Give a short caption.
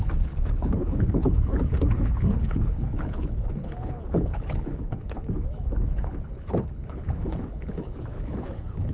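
Wind buffeting the microphone over small waves lapping and slapping against a small boat's hull, with a few sharp knocks scattered through.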